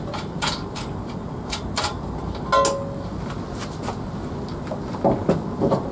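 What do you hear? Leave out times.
Hand tools clicking and tapping on the motorcycle's metal parts.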